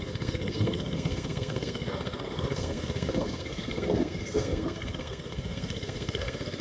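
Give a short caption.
Walk-behind hand tractor engine running steadily while plowing a rice paddy.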